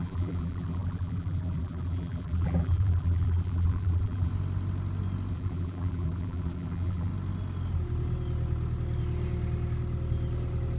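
Bobcat E42 mini excavator's diesel engine running steadily while the arm and bucket dig, with a couple of short knocks early on the left and the engine note shifting about two-thirds of the way through.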